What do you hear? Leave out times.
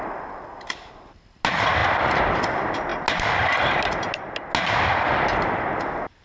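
Gunshots from long guns: single shots with long echoing tails.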